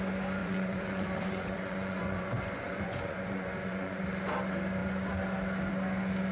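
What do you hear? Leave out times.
A Spider amusement ride's machinery running with a steady hum.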